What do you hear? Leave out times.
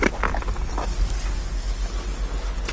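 Boots shifting and scraping on wet sand beside a dug hole, with clicks and knocks from the sand scoop and detector being handled.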